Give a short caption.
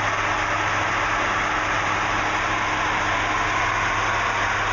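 Light aircraft's engine and propeller droning steadily, heard from inside the cockpit, with an even rush of air and a constant low hum.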